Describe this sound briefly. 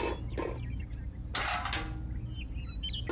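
Small metal toy buckets of beans clinking and knocking as they are set down on a wooden toy trailer bed: a series of light strikes, often in pairs, some with a short metallic ring. A steady low hum lies underneath.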